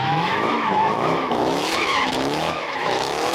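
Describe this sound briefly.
Car engines revving hard, pitch climbing and falling again and again, over continuous tyre screeching as cars spin donuts at a street sideshow.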